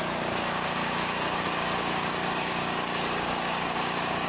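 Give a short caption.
Small engine driving a pineapple-leaf decorticator drum, running steadily just after being started, with no leaves being fed.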